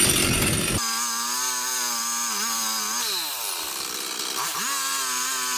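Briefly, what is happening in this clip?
Two-stroke chainsaw running at high throttle while cutting into a tree trunk. Its pitch sags and recovers again and again as the chain bogs in the cut.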